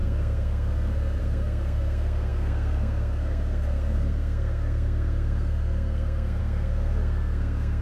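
Road traffic at a busy city intersection, cars moving through and turning, over a loud, steady low rumble. A faint steady tone runs under it.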